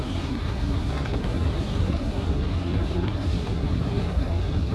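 Engine of a motor launch running steadily at speed, a low drone with wind buffeting the microphone.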